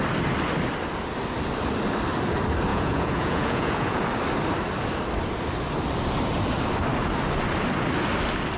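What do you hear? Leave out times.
Heavy surf breaking and washing over a boulder shore in a big swell, a steady rush that swells and eases, with wind buffeting the microphone.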